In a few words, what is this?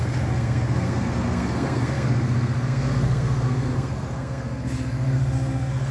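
diesel locomotive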